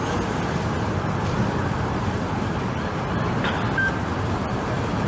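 Steady street background noise, with a distant siren faintly gliding up and down for a moment near the start.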